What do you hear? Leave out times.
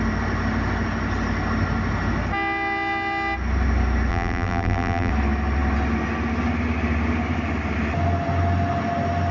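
Track-laying machine running steadily, its engine and sleeper conveyor making a constant mechanical drone.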